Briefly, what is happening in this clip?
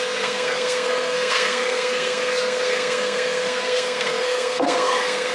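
Indoor room noise.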